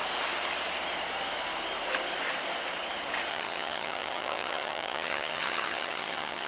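Steady rush of churning water from a passing car ferry's wake, with a faint low hum underneath.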